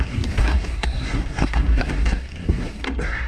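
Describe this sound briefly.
Bicycle riding along a dirt forest trail: a steady rumble of wind on the microphone, with the tyres crunching over leaves and twigs and frequent small clicks and rattles. A few short high tones sound now and then.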